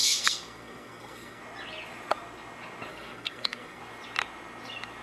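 Small birds chirping now and then, with several sharp clicks and a short hissy burst just after the start, over a steady low hum.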